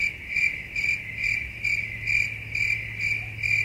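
A cricket chirping steadily with short, high-pitched chirps about three times a second.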